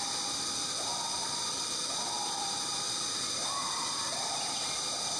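Steady chorus of forest insects: a continuous high buzz layered in several even bands, fading in at the start and holding level throughout.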